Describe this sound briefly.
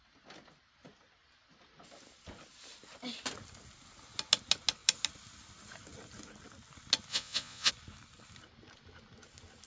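Cooking at an open wood fire: clusters of sharp clicks and taps.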